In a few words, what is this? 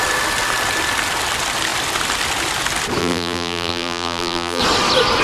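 bird flock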